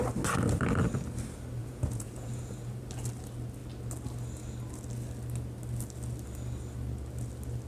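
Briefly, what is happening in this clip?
Homemade slime being worked and stretched by hand, with scattered small sticky clicks and squelches.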